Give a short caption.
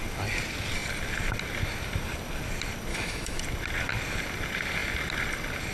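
Salsa Bucksaw 2 full-suspension fat bike rolling over a dirt trail.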